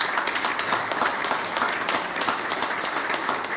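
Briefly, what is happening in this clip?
Audience clapping, breaking out all at once and keeping up steadily.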